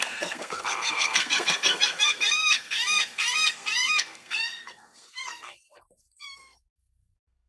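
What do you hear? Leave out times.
A bird calling.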